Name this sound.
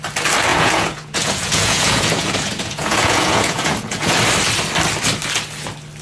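boilies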